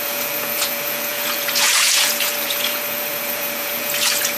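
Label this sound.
water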